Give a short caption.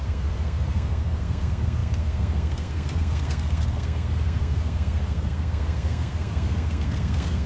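Motorboat engine droning steadily while under way, with wind buffeting the microphone.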